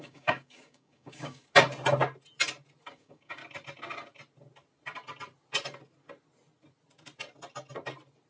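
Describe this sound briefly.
Hand-handling noises at a wooden workbench: plywood strips and a try square being set down, slid and knocked on the planks, heard as scattered taps, knocks and scrapes.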